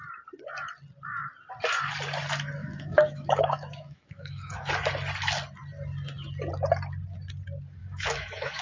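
Hot water being ladled out of a clay pot and poured into a steel basin: a few drips, then three splashing pours a few seconds apart.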